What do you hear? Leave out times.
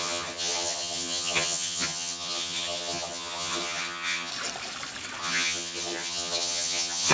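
Kitchen tap running into a sink as steel bowls are rinsed under the stream, with occasional sharp clicks.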